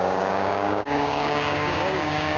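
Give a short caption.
Several cars accelerating hard one after another on a wet track, their engines revving up through the gears in repeated rising sweeps, with road and spray noise under them. The sound breaks off abruptly a few times as one car's run gives way to the next.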